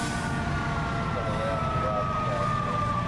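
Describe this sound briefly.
Fire truck sirens. One siren winds down in a long, slowly falling tone.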